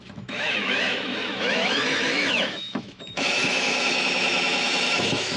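Cordless drill drilling holes in a sheet-metal slide-out tray, in two runs: the first with the motor's whine sweeping up and down in pitch, the second a steady high whine that cuts off near the end.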